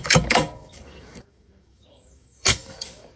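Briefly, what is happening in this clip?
Air rifle shooting pellets.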